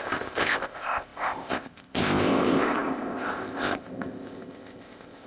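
Black bear's fur rubbing and scraping against a trail camera, then a single loud rifle shot a little over one and a half seconds in that dies away with a rolling echo, followed by one sharp knock about two seconds later.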